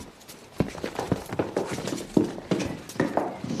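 Footsteps of several people walking, a run of irregular, overlapping steps.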